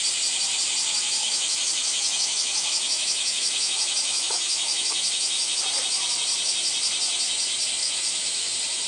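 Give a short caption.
Cicadas droning in a dense, high-pitched summer chorus.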